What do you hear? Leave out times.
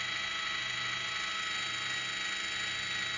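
Small DC gearmotor run off a 12-volt battery, whining steadily as it winds string onto a 3D-printed pulley to lift a chicken coop door.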